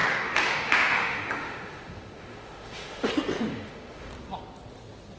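Scattered audience clapping in a sports hall, dying away over about two seconds, then a single cough from the crowd about three seconds in.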